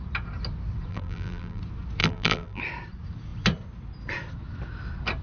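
Metal clinks and clicks of a wrench fitting onto and turning the rusted lower rear shock-absorber nut of a 2006 Nissan Pathfinder, freed up with WD-40, with a few short scrapes, over a steady low background rumble.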